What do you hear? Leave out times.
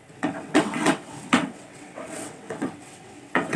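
Steel wire potato masher pressing and knocking cooked chana dal against a non-stick kadhai.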